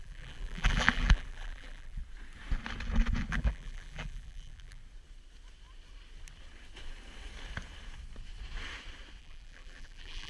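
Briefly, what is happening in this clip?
Snowboard sliding and carving over snow, a continuous scraping hiss from the board's base and edges. A few louder low rumbles come through.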